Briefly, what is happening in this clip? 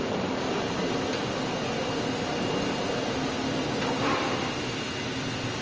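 Factory-hall ambience: a steady hiss of air-handling and machinery.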